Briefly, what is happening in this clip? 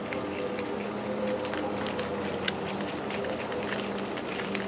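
Pet rabbit chewing sunflower greens: a quick, irregular run of small crunching clicks, over a faint steady hum.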